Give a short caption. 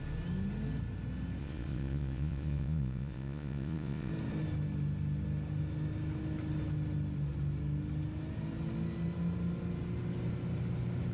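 Dennis Dart SLF single-decker bus with a Voith automatic gearbox under way, heard from inside the saloon: loud engine and transmission whine that rises and falls in pitch several times as the bus pulls away, accelerates and slows.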